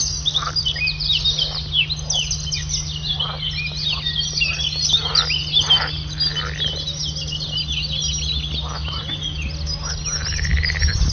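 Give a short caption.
Many songbirds singing at once, a dense chatter of high chirps and trills.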